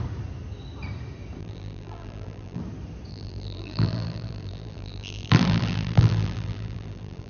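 Volleyball rally: the ball is struck several times, the two loudest hits coming close together past the middle, with sneakers squeaking briefly on the court floor in between.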